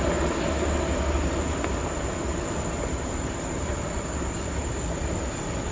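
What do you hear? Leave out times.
Heavy diesel haul trucks passing on a gravel road.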